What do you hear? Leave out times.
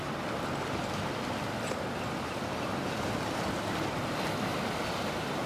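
Steady rush of wind and surf, with a boat's motor running underneath.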